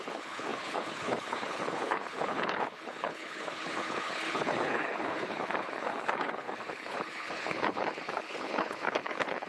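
Jet airliner engines running at low taxi power, with a faint steady whine, under heavy wind buffeting on the microphone.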